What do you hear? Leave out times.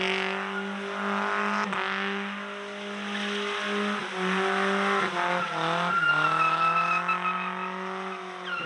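Vehicle engine running at a steady pitch while driving.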